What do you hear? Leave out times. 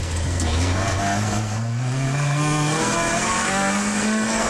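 Peugeot 306 Group A rally car's four-cylinder engine, heard from inside the cockpit, revving hard through several gear changes.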